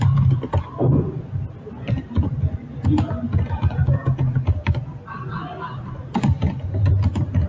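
Typing on a computer keyboard: irregular runs of key clicks as words are typed.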